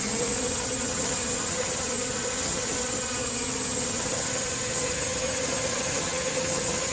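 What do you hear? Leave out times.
RC plane's motor and propeller heard from on board.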